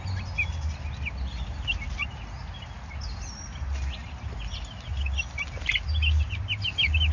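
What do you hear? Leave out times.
A flock of two-week-old Cornish Cross meat chicks peeping continuously, many short high falling peeps overlapping.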